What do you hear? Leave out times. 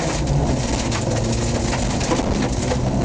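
Rally car's engine running hard, heard from inside the cabin, with irregular knocks and rattles as the car bounces over rough ground.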